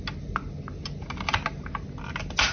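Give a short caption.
Small clicks and taps of a die-cast toy coach bus being handled, its little hinged door snapped shut.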